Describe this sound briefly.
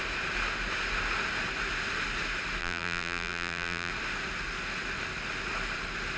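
Onboard sound of a motorcycle cruising at road speed: a steady engine drone mixed with wind rushing over the microphone.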